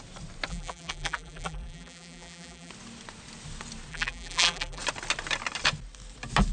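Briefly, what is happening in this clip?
Wooden poles clacking and knocking together in irregular clusters, with rustling and scuffs, as a bundle is carried and hauled up a wooden pole ladder.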